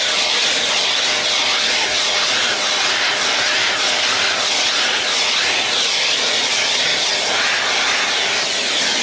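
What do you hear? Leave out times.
Vacuum cleaner running steadily, its hose nozzle sucking dirt from a car's floor mats and carpet.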